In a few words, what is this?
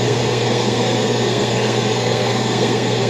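tongs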